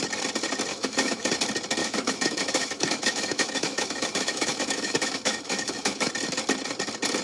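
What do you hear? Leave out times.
Toy washing machine running, its small motor and plastic drum making a steady buzzing rattle with a thin high whine throughout.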